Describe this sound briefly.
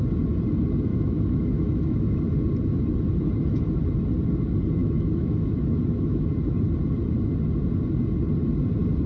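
Boeing 737-800's CFM56-7B jet engines heard inside the cabin from a window seat over the wing.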